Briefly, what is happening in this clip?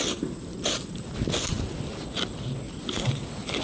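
Machete blade chopping at grass close to the ground.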